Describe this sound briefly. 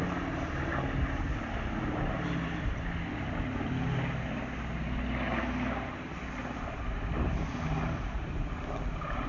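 Piston-engined WWII-era propeller aircraft droning overhead, the engine pitch shifting slightly as they fly past.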